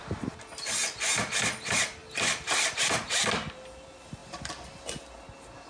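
Cordless drill-driver working into the timber of an old shed panel: a run of short rasping bursts, about three a second, from about half a second in until about three and a half seconds in.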